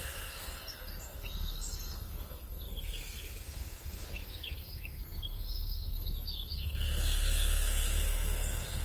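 Outdoor ambience: a low wind rumble on the microphone that swells near the end, with faint scattered bird chirps.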